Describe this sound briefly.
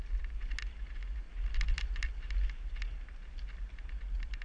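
Downhill mountain bike descending a dirt singletrack. Wind buffets the microphone with a heavy low rumble.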